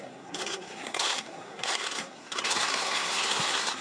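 Many press cameras firing rapid shutter bursts: clicking in several short volleys, then one longer unbroken burst lasting over a second, starting about two and a half seconds in.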